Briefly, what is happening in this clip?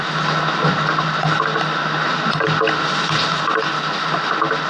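Water splashing and dripping as a man bathes with a plastic dipper, pouring scoops of water over his head onto a concrete water tank.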